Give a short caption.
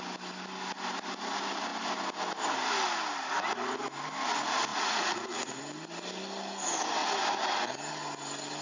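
Off-road 4x4 engine revving up and down again and again, its pitch climbing and dropping several times with steadier held stretches in between. A thin high whine comes in during the held stretches.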